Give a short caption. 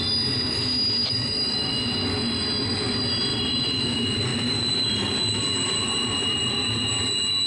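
A CSX freight train's double-stack intermodal well cars rolling steadily past, with a loud, continuous rumble of steel wheels on rail. Several long, high-pitched wheel squeals rise and fade over it.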